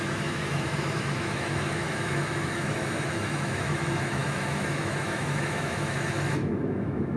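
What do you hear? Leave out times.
Space-ambience 'moon sound' for Hi'iaka, a moon of Haumea, played back through a screen's speakers.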